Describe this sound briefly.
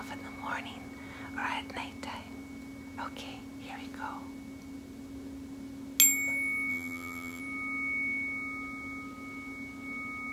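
Tuning forks struck and left to ring.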